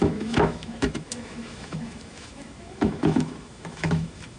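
A cardboard shoebox and a pair of sneakers being handled and set down on a glass-topped table: a scatter of light knocks and taps, about eight in all.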